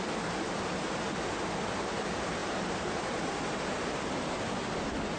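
Steady rushing of river water in a gorge, an even unbroken hiss. A single short knock just before the end.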